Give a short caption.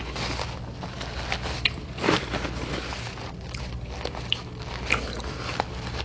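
Mouth sounds of a person chewing food: irregular small clicks and crunches.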